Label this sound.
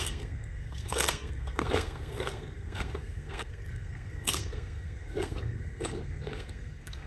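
cucumber chewing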